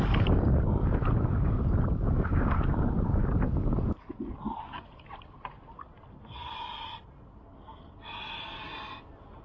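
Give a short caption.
Water sloshing and splashing against a sea kayak, with wind buffeting the microphone, while a swimmer works at the boat during a paddle float self-rescue.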